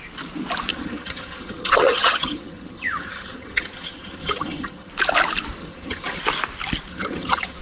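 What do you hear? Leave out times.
Fish splashing and thrashing at the surface of a pond on a pole-rod line, in short separate splashes.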